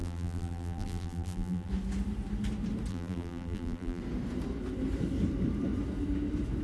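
JR Musashino Line electric commuter train running on the rails, heard from the driver's cab: a steady low rumble of wheels on track with a motor whine that slowly rises in pitch as the train gathers speed, and a few light clicks.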